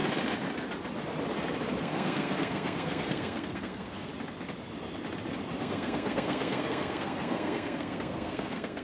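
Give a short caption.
Freight cars of a Norfolk Southern mixed freight train rolling past close by, their wheels running over the rails, with a few brief high-pitched wheel squeals.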